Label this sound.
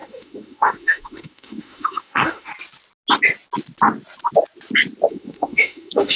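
video call audio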